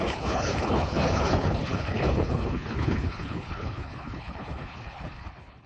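Airbus A320 jet engines on landing approach: a loud, steady rumble that fades as the airliner moves away toward the runway, then cuts off suddenly about five and a half seconds in.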